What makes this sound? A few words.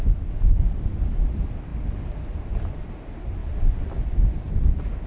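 wind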